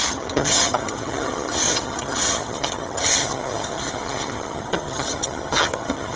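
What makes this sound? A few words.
spray bottle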